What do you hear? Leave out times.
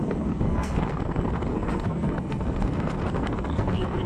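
Steady engine, tyre and wind noise of a vehicle driving along a busy highway, heard from on board, with passing traffic.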